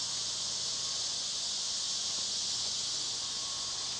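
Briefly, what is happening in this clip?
Steady high-pitched buzzing chorus of insects, with a faint low hum underneath.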